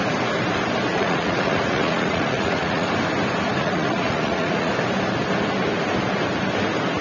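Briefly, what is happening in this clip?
A steady, even rushing hiss that does not change, with a couple of faint brief clicks.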